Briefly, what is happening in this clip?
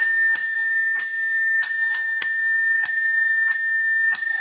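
Small rusty cast-iron wall bell rung by its pull rope.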